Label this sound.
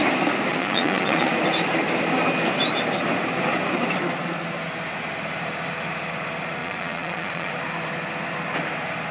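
crawler loader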